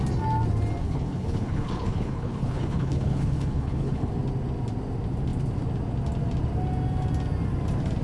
Setion Xinglong Road, Taipei, Taiwan. - Bus
On the bus, 29.09.2020 13:21 Taipei/Taiwan.
Zoom iQ7, iPhone XR
29 September 2020, ~13:00